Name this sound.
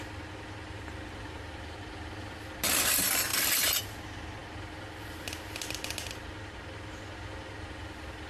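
plastic toys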